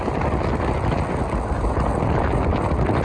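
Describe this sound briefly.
Steady rushing wind and road noise from a car driving at speed, with wind buffeting the microphone.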